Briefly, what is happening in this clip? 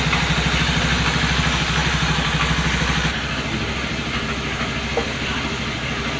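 A small motorcycle engine idling steadily with a fast, even pulse.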